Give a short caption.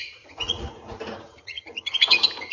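Young European goldfinches calling over and over with short chirps. Now and then there is a brief burst of wing-flapping and splashing as a bird bathes in a shallow water dish.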